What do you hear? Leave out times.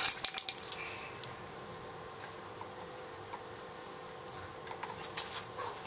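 Clicking and knocking from a mountain bike's coil-spring front suspension fork being pushed down by the handlebar and let back up. The fork is stiff and barely moves.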